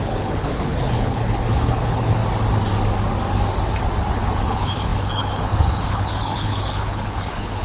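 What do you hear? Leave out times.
Outdoor ambience from an eagle-nest camera microphone: a steady low rumble under a hiss.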